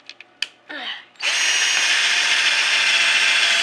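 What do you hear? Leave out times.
Cordless drill boring a hole into a wooden board. After a sharp click.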